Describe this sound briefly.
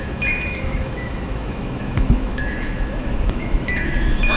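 Wind chimes tinkling as an eerie soundtrack effect: scattered high, ringing tones that come and fade irregularly.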